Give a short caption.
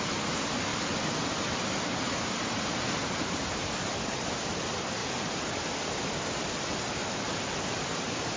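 Storm-swollen stream in flood rushing over rocks: loud, steady churning of fast white water.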